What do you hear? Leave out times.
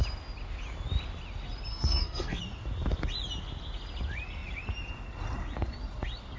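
Shepherd's whistle commands to a working sheepdog: a series of short, high whistled calls, some rising and some falling in pitch, over a low rumble.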